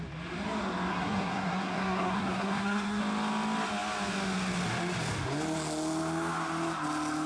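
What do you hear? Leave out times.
A rally car engine revving hard at high revs.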